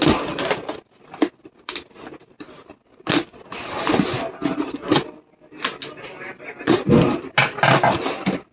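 Cardboard ceiling-fan carton being opened by hand: packing tape slit and torn, flaps pulled back, cardboard scraping and crinkling in irregular bursts with short sharp snaps.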